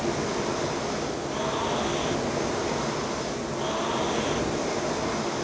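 Concept2 rowing machine's air-resistance flywheel whooshing in a steady rhythm, surging with each rowing stroke about every two seconds.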